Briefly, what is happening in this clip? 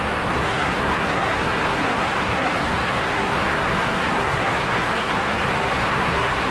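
Rain falling steadily during a thunderstorm, an even hiss that holds level throughout.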